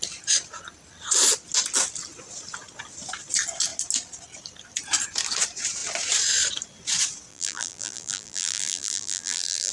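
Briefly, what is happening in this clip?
Close-miked eating of spicy Buldak fried noodles: irregular wet chewing and mouth noises, with a few sharp clicks of wooden chopsticks against a ceramic bowl.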